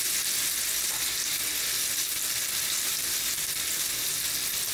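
Thinly sliced beef brisket and its rendered fat sizzling steadily in a frying pan, a high hiss with fine crackles, as a layer of shredded green onion is spread over the meat.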